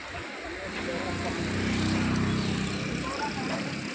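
A motor vehicle's engine passing close by, its hum swelling about a second in and fading a little after three seconds, over steady street noise.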